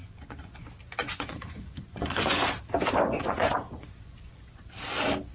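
A page of a large big-format picture book being turned by hand, the paper rustling and flapping about one and a half to three and a half seconds in, then a softer rustle as the page settles.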